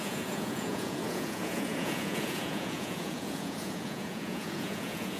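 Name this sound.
freight train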